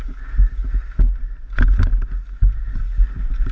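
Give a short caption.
Giant Glory downhill mountain bike running fast down a dirt trail: tyres rolling and skidding over dirt, with frequent sharp knocks and clatter from the bike over bumps. Heavy wind rumble on the helmet camera's microphone.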